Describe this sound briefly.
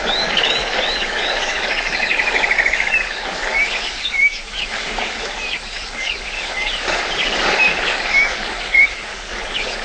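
Wild birds calling and singing over a steady outdoor background hiss.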